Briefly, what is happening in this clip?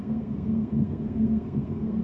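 A steady low mechanical hum, with faint, irregular taps of a knife on a wooden cutting board as a tomato is sliced.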